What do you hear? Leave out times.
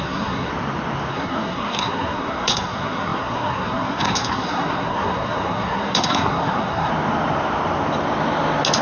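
Diesel front-end loader working at a coal pad, its engine running steadily with scattered sharp clanks.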